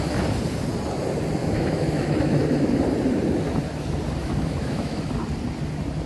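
Several jet skis running at speed across the water, a steady engine drone that slowly gets quieter, mixed with waves washing against rocks and wind on the microphone.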